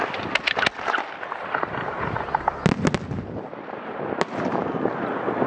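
Professional fireworks display: sharp bangs of shells bursting, three in quick succession within the first second, a loud cluster of three about three seconds in and a single bang a second and a half later, with continuous crackling between.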